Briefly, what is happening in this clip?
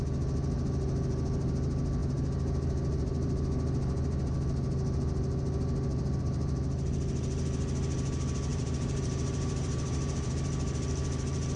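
Robinson R44 Raven II helicopter in cruise flight, heard inside the cabin: the steady drone of its six-cylinder piston engine and rotor.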